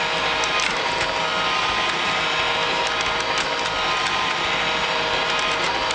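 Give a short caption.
A Hot Wheels Super Ultimate Garage's battery-powered spiral car elevator runs steadily: a small toy motor and plastic gearing whirring, with light ticking.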